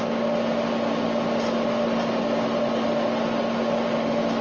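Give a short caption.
Steady mechanical hum of a running appliance, with an even low tone and a hiss that do not change, plus a few faint ticks.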